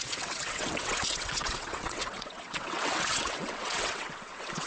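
Shallow river water sloshing and splashing in a string of short, irregular splashes as a hooked trout is brought to a landing net.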